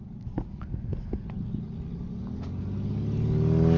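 Piston engine of a propeller tow plane growing louder as the aircraft flies in low over the airfield, its steady drone becoming the loudest sound by the end. A few faint clicks are heard in the first second and a half.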